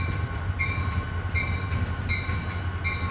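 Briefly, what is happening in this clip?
Diesel freight locomotives rumbling as a train approaches, the bell ringing in steady, evenly spaced strokes.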